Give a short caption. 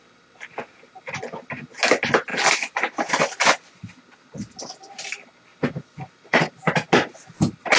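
Hands handling and opening hockey trading-card packs and a small cardboard card box: irregular bursts of rustling, crinkling and scraping, with a faint steady tone underneath.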